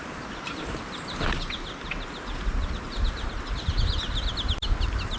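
A small songbird trilling: a fast run of short, high, down-slurred notes, several a second, loudest around three and a half to four and a half seconds in. A sudden rustle about one and a half seconds in, and low knocking and rumbling close to the microphone build up in the second half.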